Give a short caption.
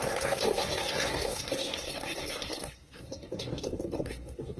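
Pen rubbing back and forth on a paper worksheet, shading a drawing in runs of quick scratchy strokes broken by short pauses.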